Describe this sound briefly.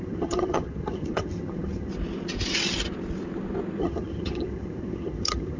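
Small plastic Lego bricks clicking and clacking as they are handled and pressed together.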